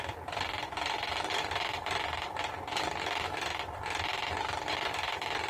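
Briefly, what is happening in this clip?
Wooden flyer spinning wheel treadled at fast speed while wool is spun, its parts chattering steadily.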